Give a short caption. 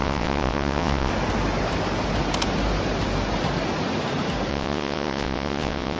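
Mountain stream rushing over boulders and small cascades: a steady, even rush of water.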